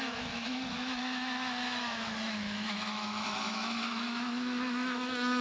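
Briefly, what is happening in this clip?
Rally car engines driven hard on a closed stage, the note climbing and dropping with each gear change.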